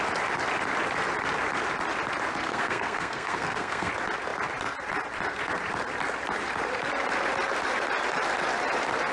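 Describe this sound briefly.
Large audience applauding steadily, many hands clapping together in a long, unbroken ovation.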